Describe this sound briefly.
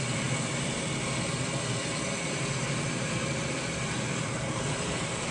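Band-saw log cutter for toilet-paper rolls running steadily, its blade slicing a paper log into rolls: a loud machine noise with steady high-pitched tones.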